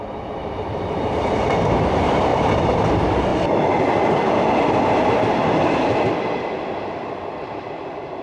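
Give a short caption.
British Rail Class 150 Sprinter diesel multiple unit passing at slow speed under a temporary speed restriction.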